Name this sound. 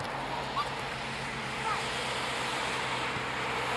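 outdoor ambience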